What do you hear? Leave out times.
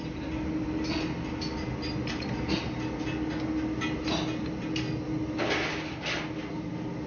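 Metalworking workshop noise: a steady machine hum under scattered metal knocks and clanks.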